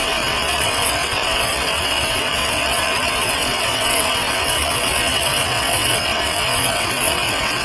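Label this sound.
background hum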